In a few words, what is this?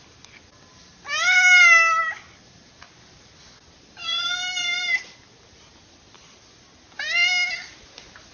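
cat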